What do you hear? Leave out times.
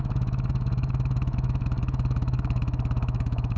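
2021 Husqvarna 701 Supermoto's single-cylinder engine running through a Wings aftermarket exhaust under way on a dirt trail. Its note steps up and down several times as throttle and gears change.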